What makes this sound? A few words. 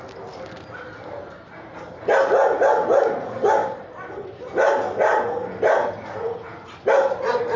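dog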